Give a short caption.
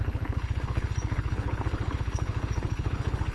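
KTM 390 Duke's single-cylinder engine running at low revs, a steady, even low pulsing beat.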